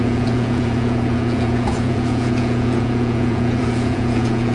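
A steady low hum, even and unchanging, with a faint click about two seconds in.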